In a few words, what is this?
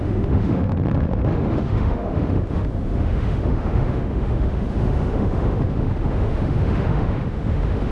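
wind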